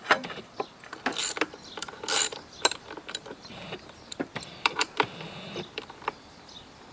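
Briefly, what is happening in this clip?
Socket ratchet clicking and steel hand tools clinking on a motorcycle's front brake caliper as its bolts are worked, in scattered bursts of sharp clicks.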